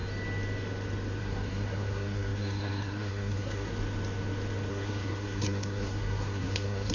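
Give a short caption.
Interchamp Smart Cooker induction ramen machine running with a steady electrical hum while instant noodles cook in a cardboard pot on its induction plate.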